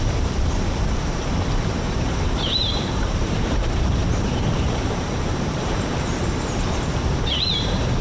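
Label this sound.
nature ambience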